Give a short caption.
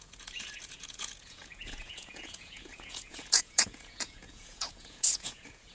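Rose-ringed parakeet calling.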